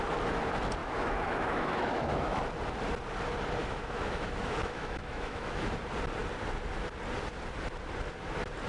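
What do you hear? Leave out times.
Wind rushing over the microphone on an e-bike accelerating at speed, with a faint steady whine from the Bafang BBS02 mid-drive motor pulling at maximum assist, creeping slightly up in pitch.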